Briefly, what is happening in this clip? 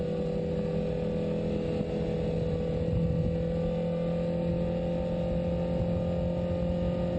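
Sport motorcycle's engine running at road speed, heard from on the bike with wind noise.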